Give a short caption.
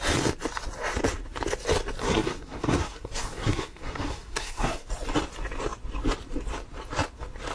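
Close-miked biting and chewing of moulded frozen ice: rapid, dense crunches one after another as the ice breaks between the teeth.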